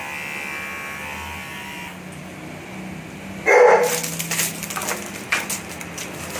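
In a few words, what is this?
hair trimmer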